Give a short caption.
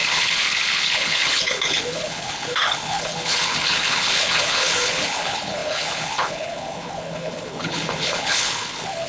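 Spice paste and lemongrass sizzling in hot oil in a steel wok while a spatula stirs them.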